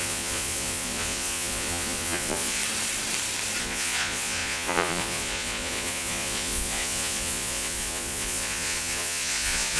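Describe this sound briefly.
Porcini mushrooms sizzling steadily in a hot frying pan, with a metal spoon now and then clicking and scraping against the pan as they are stirred.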